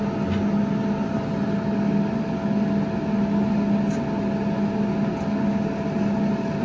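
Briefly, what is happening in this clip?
Steady hum with a low drone and a thin, constant whine from an Arcdroid CNC plasma cutting machine and its Primeweld Cut60 plasma cutter during a dry run. The torch head traces its path with the torch switched off, so no cutting arc is heard.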